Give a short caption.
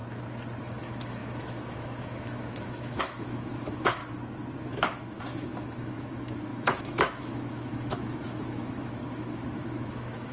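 Kitchen knife slicing an onion on a cutting board.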